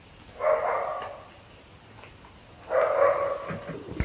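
An animal's call heard twice, each call drawn out for about a second, the second coming about two seconds after the first.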